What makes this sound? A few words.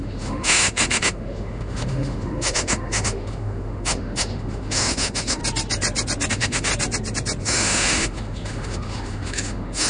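spray can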